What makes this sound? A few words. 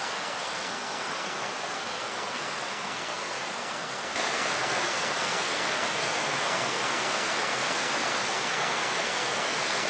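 river rapids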